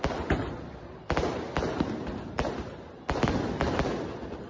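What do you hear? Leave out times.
Aerial fireworks going off in a rapid, uneven run of sharp bangs and pops.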